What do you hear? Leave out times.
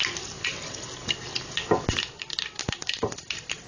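Whole spices (black mustard, cumin and fenugreek seeds, with dried red chilli) crackling in hot oil in a pan for a tadka. A steady sizzle runs under many irregular sharp pops as the seeds splutter.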